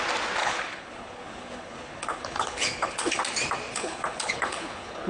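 A fast table tennis rally: the plastic ball clicks sharply off bats and table many times in quick succession for about two and a half seconds. Applause fades away at the start, and crowd noise rises again near the end.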